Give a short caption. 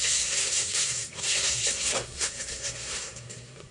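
Crinkly wrapping on a perfume box being torn and crumpled as it is pulled off by hand, an irregular crackling rustle with several sharper crackles.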